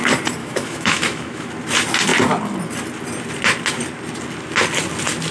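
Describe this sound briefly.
Plastic parcel wrapping being torn open and crumpled by hand: irregular crinkles, crackles and sharp snaps.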